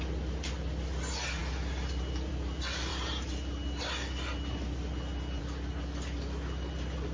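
Milking parlour vacuum system running with a steady low hum, and air hissing into the teat cups as the milking cluster is attached, three short hisses about a second and a half apart.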